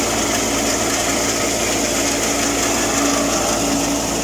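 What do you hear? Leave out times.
Wheat thresher running steadily: a constant machine drone with a steady hum.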